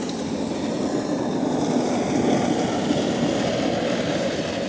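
A steady low drone of a distant engine, with no distinct events.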